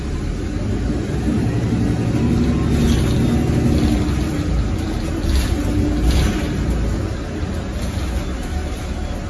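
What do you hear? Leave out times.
Cabin noise inside a 2018 Nova Bus LFS hybrid-electric bus with a Cummins B6.7 diesel and BAE HybriDrive.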